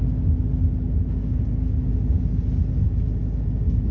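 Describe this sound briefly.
MAZ-226 bus heard from inside the cabin while driving: steady engine and road rumble.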